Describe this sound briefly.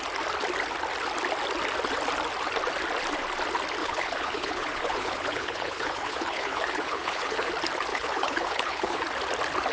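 Steady rushing water, an even hiss with no swells or breaks.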